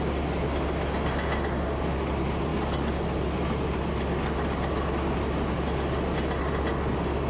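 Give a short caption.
Cat D8K crawler dozer running steadily under load as it plows snow: the diesel engine's steady low drone together with the running of its steel tracks.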